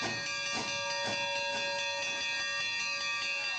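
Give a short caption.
Steam locomotive pulling away.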